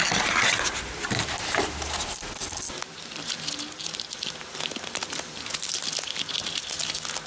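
Cardboard packaging insert being handled, then plastic wrapping crinkled and torn open around a USB charger. The rustling and clicking are busiest for the first three seconds, then turn to fainter, scattered crinkles.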